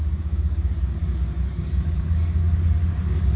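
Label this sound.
freight train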